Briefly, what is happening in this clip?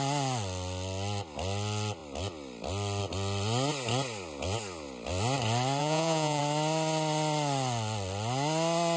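Stihl MS462 two-stroke chainsaw, its square-ground chain ripping lengthwise along the grain of a white fir log. The engine pitch rises and falls over and over as the chain digs in and frees.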